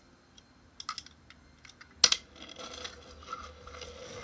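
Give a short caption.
Toy train handled and rolled by hand on a wooden tabletop: scattered sharp clicks and knocks.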